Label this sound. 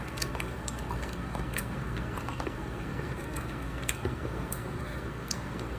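spoon and eating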